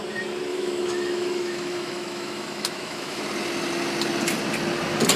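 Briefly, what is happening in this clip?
The last of a Class 172 diesel multiple unit dies away past the crossing, with a couple of clicks.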